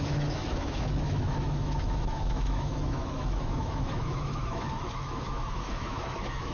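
Noise of a moving vehicle as heard through a dashcam: a loud, steady rush with a low rumble underneath and no single crash impact.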